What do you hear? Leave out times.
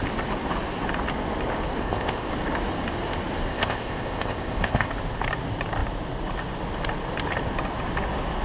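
Mountain bike ridden down a rough forest trail through snow and mud: a steady rushing noise with frequent clicks and knocks as the bike rattles over the bumps.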